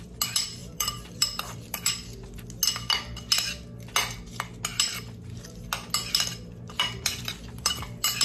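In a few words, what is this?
spoon and bowl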